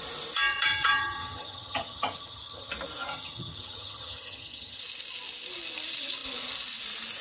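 Three ringing metal clinks of kitchen utensils about half a second in and a few lighter taps after, then ghee sizzling on a hot tawa, growing louder over the last few seconds.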